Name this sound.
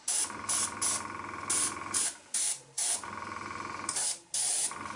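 airbrush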